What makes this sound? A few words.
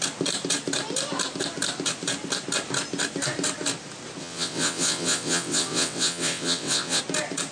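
hobby knife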